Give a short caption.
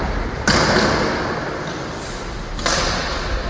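Floorball play in a large gym.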